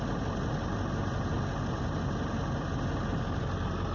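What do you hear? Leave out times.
A vehicle engine running steadily at low revs, heard from inside the cab.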